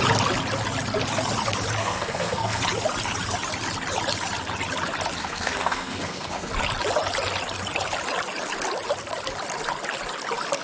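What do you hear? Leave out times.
River water flowing and rippling steadily.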